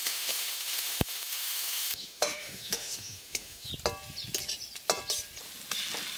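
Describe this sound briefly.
Sliced onions and dried red chillies sizzling in hot oil in an aluminium kadai, stirred and scraped with a metal spatula, with scattered clicks of the spatula against the pan.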